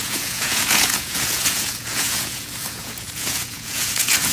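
Plastic bubble wrap crinkling as it is handled and unwrapped, with a sharper crackle about a second in and another near the end.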